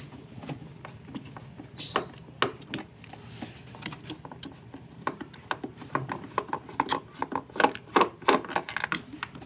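Irregular small clicks, taps and scrapes of a screwdriver working at the screws of a high-pressure washer's plastic housing during disassembly, growing busier in the second half.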